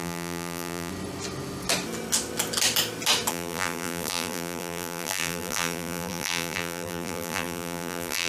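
A screwdriver working screws into the plastic housing of an Orpat HHB-187E hand blender: a run of sharp, irregular clicks starting about two seconds in, a few of them much louder than the rest.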